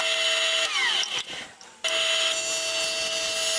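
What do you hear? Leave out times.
Electric surface planer (jointer) running with a steady hum, louder hissing swells as wood is fed over the cutter block.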